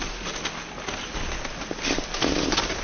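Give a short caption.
Dog sled moving over crusty snow: the runners hiss and scrape steadily, with many small scratchy clicks.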